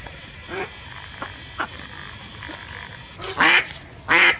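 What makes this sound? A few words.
duck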